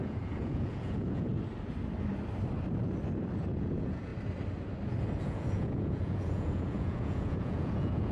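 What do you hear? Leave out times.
Double-stack intermodal train's loaded container well cars rolling past, the steel wheels on the rails making a steady, unbroken noise.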